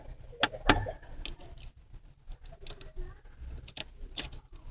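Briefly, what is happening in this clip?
Scattered small clicks and rattles of a plastic wiring connector and its wires being handled and fitted onto a car's ignition switch under the steering column.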